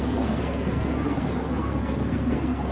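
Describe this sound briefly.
Wooden passenger coaches of a Strasburg Rail Road train rolling past, their steel wheels clicking irregularly over the rail joints over a steady rumble.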